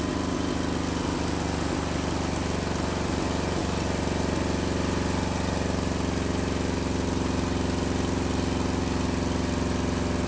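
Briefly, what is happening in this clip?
Turbocharged twin-cylinder Briggs & Stratton lawn tractor engine, fed through a blow-through motorcycle carburetor, running steadily.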